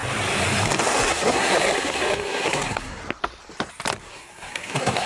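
Skateboard wheels rolling on concrete, then a run of sharp cracks and clacks as the already-cracked deck pops a frontside flip and lands.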